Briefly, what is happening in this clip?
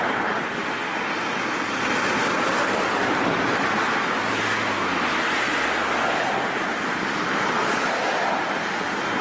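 Diesel yard locomotives running as they pull a string of freight cars along the yard tracks.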